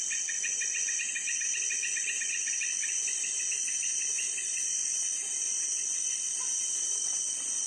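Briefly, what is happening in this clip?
Night chorus of crickets and other insects: a steady high-pitched ringing, with a lower trill of rapid pulses coming in three long runs that start and stop.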